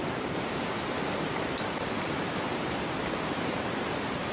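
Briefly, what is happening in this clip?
Steady heavy rain hissing without a break, with a few sharp taps of single drops here and there.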